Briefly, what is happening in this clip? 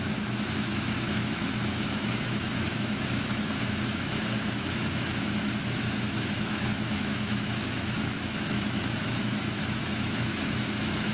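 Avro Lancaster's four Rolls-Royce Merlin V12 engines running together on the ground, all four propellers turning, with a steady, unbroken low hum.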